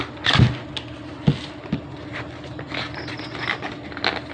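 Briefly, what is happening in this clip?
Cardboard power bank box being handled and opened on a plastic-covered table: scattered taps and knocks with light rustling.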